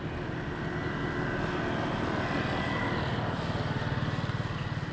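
A low motor drone that grows louder through the middle and eases again near the end.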